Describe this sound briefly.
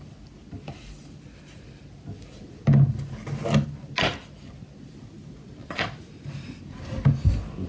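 Slime being squeezed and kneaded between the fingers, giving irregular small crackles and sticky clicks.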